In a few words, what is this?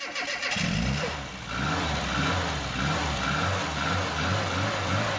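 car engine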